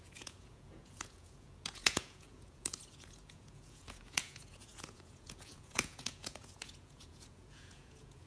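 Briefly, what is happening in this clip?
Rustling and crinkling of packaging as hands open a padded bubble mailer and handle trading cards in plastic sleeves, in irregular bursts.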